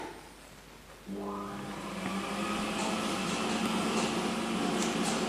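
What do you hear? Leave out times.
A lottery ball-drawing machine starts after two light clicks and runs with a steady motor hum while the balls tumble and tick against the clear drum.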